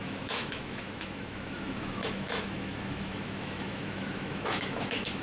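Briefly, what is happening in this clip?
Wooden tangram pieces clicking against each other and the wooden tray as they are felt for and fitted into place.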